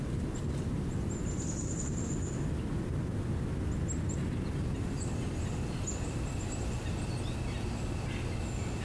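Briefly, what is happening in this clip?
Small birds chirping.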